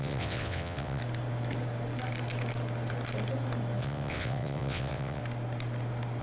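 Light, scattered clicks and taps of a spoon and plastic cups being handled while melted candy coating is stirred and scooped, over a steady low hum.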